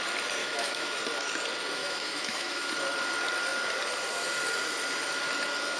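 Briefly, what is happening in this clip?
H0-scale model train running along the layout track: a steady whir of its small electric motor, gears and wheels on the rails.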